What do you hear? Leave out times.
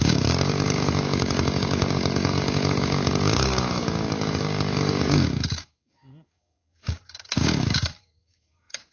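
Small brush cutter engine running, cut by several abrupt silences.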